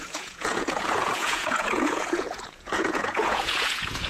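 Hand ice auger being lifted out of a freshly drilled hole in river ice, with wet ice shavings and slush splashing and crunching around the hole in several uneven bursts.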